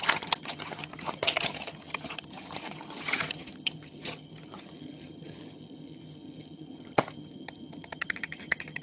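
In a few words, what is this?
plastic wrap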